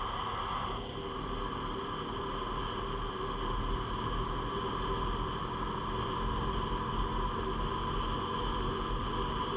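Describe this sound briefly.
Single-cylinder four-stroke ATV engine running steadily while riding, heard from the rider's seat with a low rumble underneath.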